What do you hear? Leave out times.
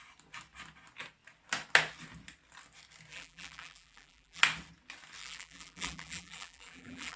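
A knife cutting and prying at a stiff clear plastic clamshell package: irregular scratching, clicking and crackling of the hard plastic.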